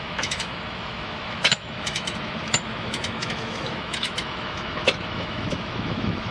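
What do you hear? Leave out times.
Railroad track workers' spike mauls striking steel spikes and tie plates: sharp metal clanks at an uneven pace, sometimes several in quick succession. An engine idles steadily underneath.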